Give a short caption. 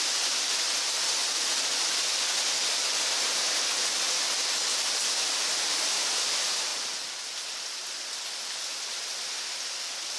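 Heavy hurricane rain pouring steadily in a dense hiss.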